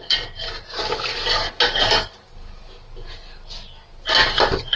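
Metal spatula scraping and knocking against a steel cooking pot as chunks of mutton chops are stirred, in a few irregular strokes, the loudest near the end.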